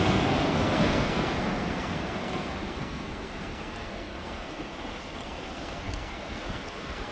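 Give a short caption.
Sea waves washing over a rocky shore.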